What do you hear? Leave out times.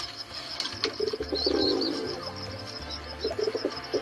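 Pigeons cooing.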